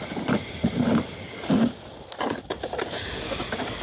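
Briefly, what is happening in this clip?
New drum brake shoes being handled in their cardboard box: cardboard rustling and scraping, with irregular knocks and clinks from the steel shoes and their spring hardware.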